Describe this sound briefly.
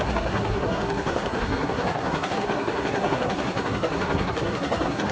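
Narrow-gauge steam train on the move, heard from an open carriage: a loud, steady rush of the locomotive's rapid exhaust beat mixed with the running noise of the carriage wheels on the track.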